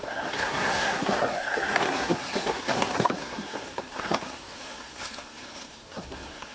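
Plastic bags and woven sacks rustling and crinkling as plastic waste is handled and sorted by hand, louder in the first half, with a few short high chirps in the first two seconds.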